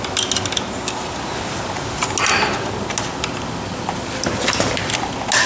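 Small ticks and scrapes of a screwdriver tip working in the push-in wire-release slot on the back of a three-way light switch, then one sharper click about five seconds in as the release gives and the wire comes free.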